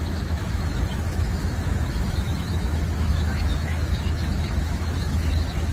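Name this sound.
birds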